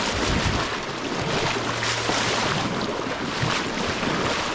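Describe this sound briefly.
Fast, shallow creek water rushing over a gravel bed close to the microphone.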